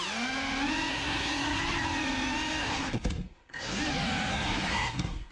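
The brushless motors of a GEPRC Cinelog 35 cinewhoop FPV drone whine, their pitch rising and falling with the throttle. The whine cuts out briefly twice, a little past halfway and near the end, as the throttle is dropped.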